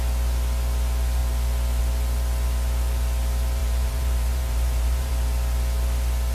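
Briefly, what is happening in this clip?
Steady electrical mains hum with a buzz of higher overtones and light hiss; no crowd, voices or blows are heard.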